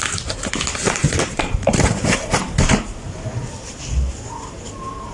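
Crinkling and crumpling of a small white wad worked in the hands: a quick run of sharp crackles for about three seconds, then only faint rustling.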